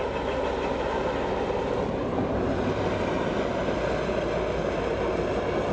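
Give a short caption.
2M62U twin-section diesel locomotive running light, its two-stroke diesel engines running as it approaches, passes and moves away.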